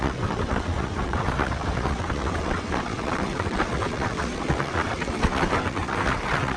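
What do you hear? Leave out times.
Steady rushing wind noise buffeting the microphone of a moving bike, with a low rumble underneath.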